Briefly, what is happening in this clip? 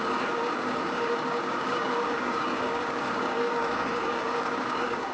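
Electric stand mixer running, its dough hook kneading a soft semolina and flour bread dough in a stainless steel bowl: a steady motor whine.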